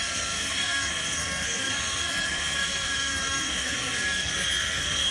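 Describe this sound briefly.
Electric rotary polisher running with a steady high-pitched whine as its foam pad buffs a car's paintwork.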